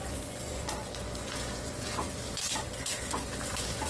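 Oil sizzling under a banana-leaf-wrapped fish parcel frying in a shallow pan, with a few sharp knocks and scrapes as the parcel is turned over and pressed with a wooden spatula, the loudest about two and a half and three seconds in.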